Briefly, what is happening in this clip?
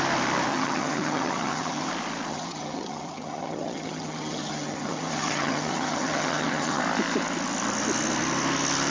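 Single-engine propeller airplane's piston engine running as the plane taxis away on a gravel strip.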